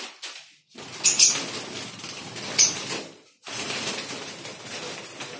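Lovebirds flapping their wings in a wire-mesh cage as a hand reaches in to catch them, in three long flurries. A short sharp high call comes about a second in and again about two and a half seconds in.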